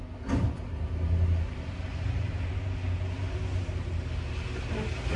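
Plow truck's engine running with a steady low drone as it backs up the driveway, with one sharp knock a little under half a second in.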